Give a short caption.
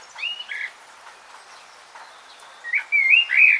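A songbird singing.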